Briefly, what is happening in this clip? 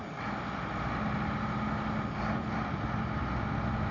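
Heavy diesel earthmoving machinery running steadily under load, with a back-up alarm beeping over the engine.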